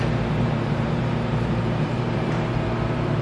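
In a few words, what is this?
pan lid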